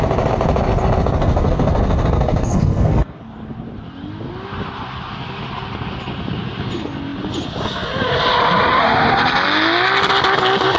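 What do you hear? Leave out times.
A 500+ hp Nissan 200SX S14 drift car driven hard, its engine revving and its tyres squealing through drifts.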